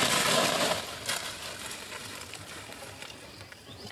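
Brief rustling of dry leaves and undergrowth as young macaques scramble and leap, fading out about a second in, then near silence with a few faint ticks.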